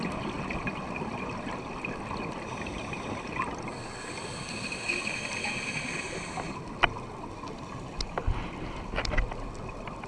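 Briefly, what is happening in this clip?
Steady rush of running water, with a few sharp clicks.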